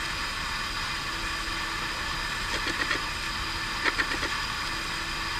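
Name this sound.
hiss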